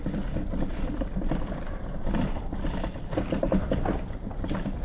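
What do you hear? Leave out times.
Outdoor city street ambience: a steady low traffic rumble with many irregular short knocks.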